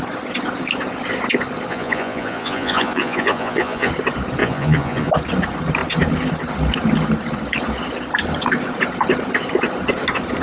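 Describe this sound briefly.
Close-miked chewing of crisp cookies: irregular sharp crunches and mouth clicks throughout.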